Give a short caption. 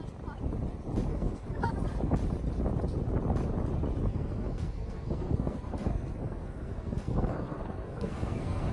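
Wind buffeting the microphone over ocean surf breaking and washing up a sandy beach, a steady heavy rumble that swells and eases.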